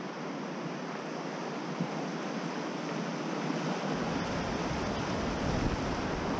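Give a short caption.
Whitewater rushing and splashing as a kayak runs a river rapid's wave train, heard close to the water.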